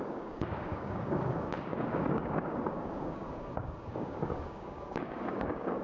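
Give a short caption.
Aerial firework shells bursting: a run of sharp booms at irregular intervals, with rumbling echoes and crackle between them.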